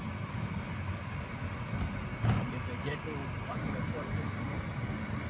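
Steady low road and engine noise of a moving car, heard from inside the cabin, with faint voices briefly about halfway through.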